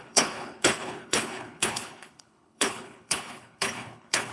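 A hammer striking a steel punch to drive the pivot pin out of a 1965 VW Beetle pedal cluster shaft held in a bench vise. The blows come about two a second, each with a short metallic ring, with a brief pause a little after two seconds in.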